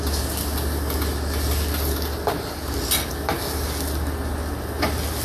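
Slotted nylon spatula scraping and tapping against a nonstick frying pan as soft scrambled eggs are pushed and divided into portions. There are a few light clicks about halfway through, over a low steady hum.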